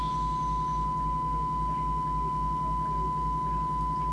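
Steady 1 kHz test tone from the Lowe TX40 CB radio's loudspeaker as it receives the signal generator's tone-modulated test signal during receiver alignment, over a low hum that pulses evenly.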